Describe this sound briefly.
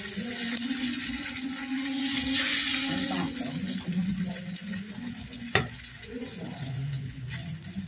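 Pancake batter sizzling in a hot pan over a wood fire.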